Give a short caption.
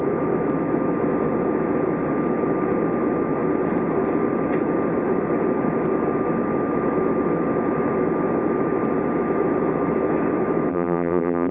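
Steady cabin noise of an Airbus A320 in flight, heard from inside at a window seat: the even roar of the engines and the airflow over the fuselage, with a thin steady high whine running through it.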